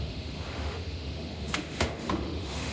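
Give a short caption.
EDDA Boxmaster 2500 CNC carton box machine running.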